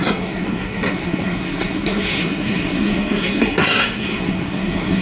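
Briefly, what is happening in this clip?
Cast-metal water pump parts clanking and knocking as they are lifted off, set down and fitted on a metal workbench.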